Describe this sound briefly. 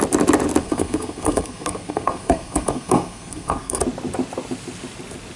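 Lock pick clicking and scraping against the pin tumblers in a small brass padlock's keyway, held under tension by a bent hair clip.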